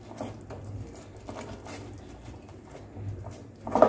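Light, scattered taps and scrapes of a cooking spoon against a kadai holding the finished gravy, with a few louder knocks near the end.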